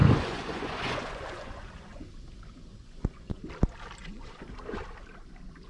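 A person jumping feet-first off a small boat into the sea: a big splash right at the start, then water churning and settling over the next second or so, with a few sharp knocks later.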